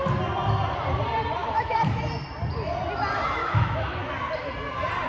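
Basketball bouncing on a hardwood gym floor, several thuds at uneven intervals, over voices echoing in the hall.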